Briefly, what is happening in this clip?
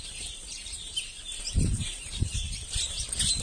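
Mixed flock of ground-feeding seed birds, red-cowled cardinals and yellow finches among them, giving many short high chirps and calls, with wings flapping as birds land and take off.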